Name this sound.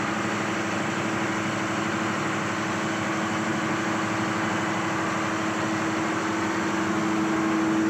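diesel engine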